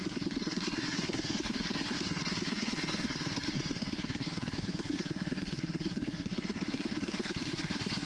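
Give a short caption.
A 212cc single-cylinder four-stroke small engine running steadily under load, driving a kayak's propeller, with the propeller churning and splashing the water close by.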